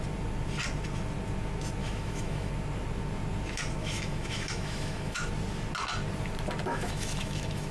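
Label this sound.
labware handling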